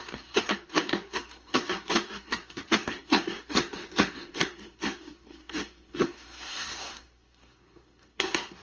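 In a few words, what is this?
craft knife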